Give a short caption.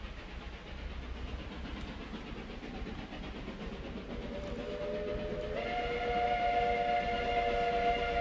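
Narrow-gauge steam locomotive approaching and blowing its whistle, several notes at once like a chord.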